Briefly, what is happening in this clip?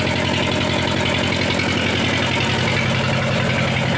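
Chinese 'Dong-Dong' 2105A two-cylinder diesel engine running at a steady working speed as it drives a rice milling machine. Its even low beat sits under a constant hiss and rattle from the mill.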